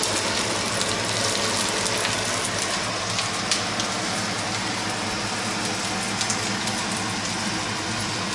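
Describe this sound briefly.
Batter-coated cauliflower frying in oil in a pan: a steady sizzle with scattered small crackles. Under it runs a steady fan-like hum, likely the range hood.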